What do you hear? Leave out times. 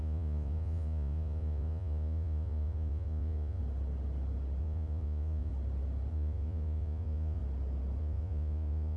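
Cessna 172's single piston engine and propeller running at low power on the ground, heard inside the cabin as a steady low drone.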